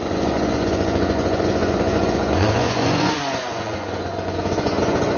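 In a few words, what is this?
chainsaw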